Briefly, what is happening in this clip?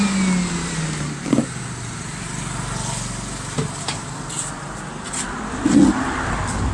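A hose-fitted electric cleaner's motor whining steadily.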